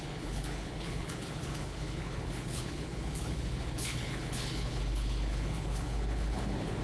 Cleaning the gallery before the opening of the exhibition.
Ústí nad Labem-město, Czech Republic, 12 September 2012